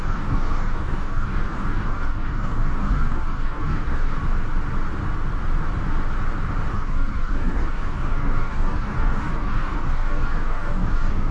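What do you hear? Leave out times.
Steady engine, tyre and wind noise inside the cabin of a first-generation Toyota Yaris cruising at road speed.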